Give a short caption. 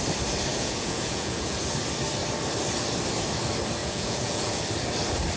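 Golden Temple Mail express train running along the line, climbing a gradient: steady noise of the coach wheels on the track.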